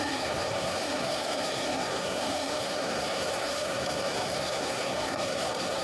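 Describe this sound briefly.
Steady background hiss with a faint, even hum tone, broken by a few faint clicks as plastic gear motors and acrylic brackets are handled on the chassis.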